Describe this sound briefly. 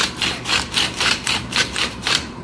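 Hand salt grinder being twisted, grinding salt.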